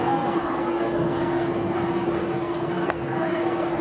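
Indistinct background chatter of children and adults in an indoor trampoline gym over a steady hum, with one sharp knock about three seconds in.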